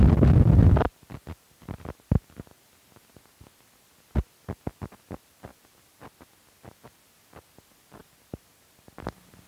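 Film leader running through a projector's optical sound head: a loud buzz lasting just over a second, then scattered sharp clicks and pops from dirt and scratches on the blank soundtrack.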